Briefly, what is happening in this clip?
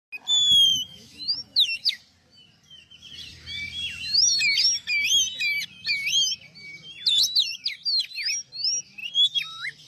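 Oriental magpie-robin (kacer) singing without pause: a rapid run of varied whistles, glides and chirps.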